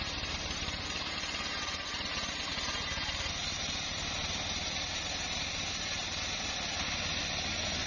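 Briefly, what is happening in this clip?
Home-built bandsaw sawmill running steadily, its blade ripping a plank lengthwise into slats, over the even drone of the machine's drive.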